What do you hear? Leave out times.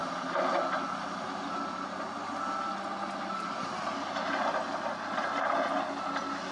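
Dump truck's reversing alarm giving evenly spaced beeps over its diesel engine, which runs harder as the tipper body is raised to dump a load of dirt.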